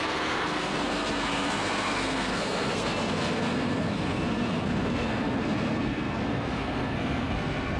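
Boeing 757-200's twin Rolls-Royce RB211 turbofan engines at climb thrust: a loud, steady jet roar as the airliner climbs away after takeoff.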